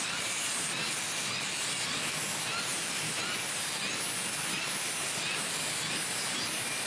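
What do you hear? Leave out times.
Cordless circular saw with a Crescent NailSlicer carbide-tipped blade running steadily under load, cutting along a board through a line of embedded nails.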